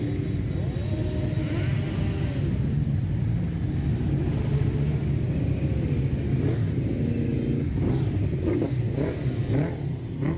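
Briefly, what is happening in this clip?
A large pack of motorcycles running together at low speed: a dense, steady engine rumble with many overlapping throttle blips, each rising and falling in pitch.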